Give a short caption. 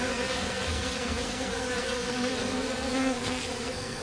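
Honeybees buzzing at a hive entrance: a steady, wavering hum of many wingbeats from a crowd of bees coming and going.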